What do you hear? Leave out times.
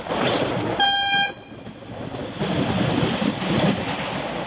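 Wind and traffic noise on a bicycle-mounted camera riding along a city street.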